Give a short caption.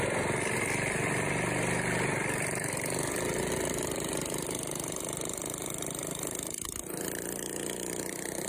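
Rupp mini bike's small engine running under way, its pitch rising and falling as the throttle changes.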